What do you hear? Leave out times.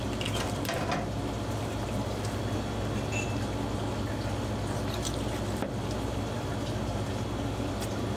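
Kitchen knife working a pufferfish on a plastic cutting board while it is skinned: scattered light clicks and taps with a few wet sounds, over a steady low hum.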